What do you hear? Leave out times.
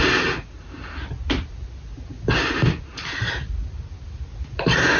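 A man breathing hard while doing push-ups.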